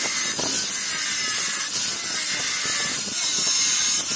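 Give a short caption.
Angle grinder with a thin cut-off disc cutting into a steel file clamped in a vise: a steady, high grinding hiss as the disc bites the metal.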